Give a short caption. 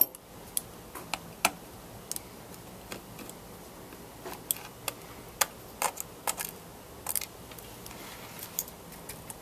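Scattered small clicks and taps of a small screwdriver and tiny screws against an iPhone 5's metal housing as the logic board screws are taken out.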